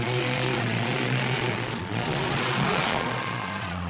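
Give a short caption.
Loud monster truck engines revving hard during a race, their pitch climbing and dropping again and again as the throttle is worked.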